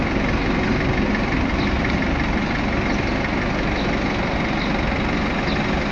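Toyota forklift's engine running steadily at low speed as the forklift creeps forward.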